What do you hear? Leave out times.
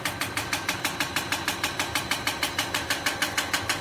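Snack pellet production line machinery running.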